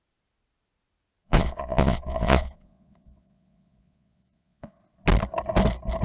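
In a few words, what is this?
shotgun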